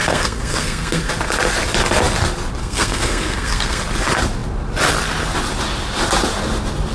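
Clear plastic wrapping being torn and pulled off a metal furnace body, crinkling and crackling in irregular bursts of sharp rustles.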